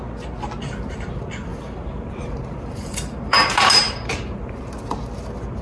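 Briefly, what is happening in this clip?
A metal straightedge clanking against a steel welding table as it is picked up.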